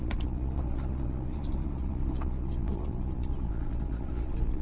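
Fishing boat's engine running with a steady low rumble, with scattered light clicks of metal tongs and paper bowls as ramen is served.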